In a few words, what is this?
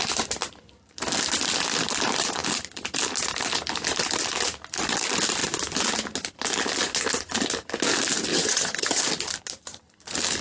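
plastic wrapper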